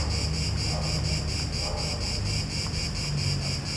Athens, Greece - Strefi Hill
I sat on a wall lining one of the paths to the top of Strefi Hill and pressed record. The sound of people talking, a flute?, dogs barking, but most prominently an unusual sounding bird.
Athina, Greece